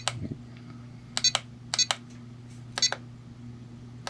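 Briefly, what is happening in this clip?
RadioLink six-channel pistol-grip RC transmitter beeping as its buttons are pressed to set up the model.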